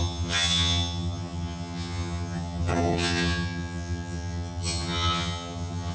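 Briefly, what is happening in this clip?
Gym weights clinking: a handful of sharp metal clinks.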